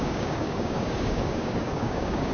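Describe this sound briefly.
Steady rush of heavy rain falling, with wind buffeting the microphone.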